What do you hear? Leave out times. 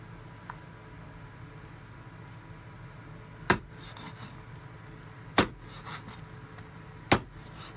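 Steel meat cleaver chopping raw chicken on a wooden cutting board: single sharp chops at irregular intervals.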